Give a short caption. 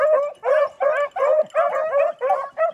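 A pack of beagles baying in chorus on a rabbit's scent trail.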